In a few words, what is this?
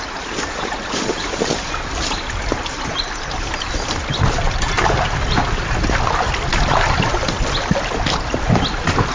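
hand saw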